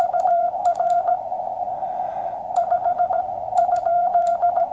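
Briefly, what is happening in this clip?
Morse code from a QCX 80 m CW transceiver over a steady band of receiver hiss.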